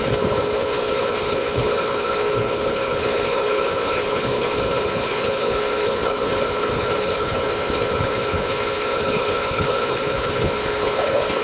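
Tattoo machine running steadily while its needle works ink into skin: a constant hum made of several held tones.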